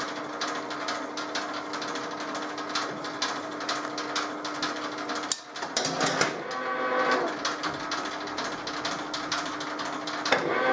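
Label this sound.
lathe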